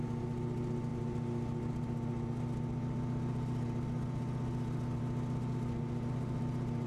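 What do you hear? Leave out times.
Big-block V8 of a nitrous drag-racing Ford Mustang idling steadily, heard from inside the car.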